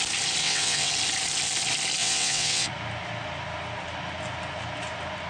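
Breaded pork cutlets shallow-frying in a frying pan: hot oil sizzling with fine crackles. The sizzle cuts off abruptly about three seconds in, leaving a much quieter low background.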